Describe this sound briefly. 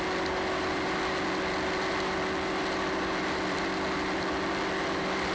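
Motorcycle engine running steadily at cruising speed on the open road, mixed with wind and tyre noise.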